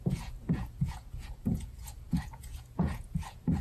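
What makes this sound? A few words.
spatula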